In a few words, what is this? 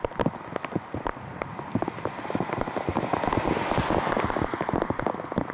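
heavy rain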